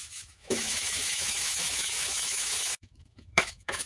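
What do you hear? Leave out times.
Body filler on a car fender being hand-sanded with sandpaper on a block: a rasping hiss in quick back-and-forth strokes, stopping briefly now and then.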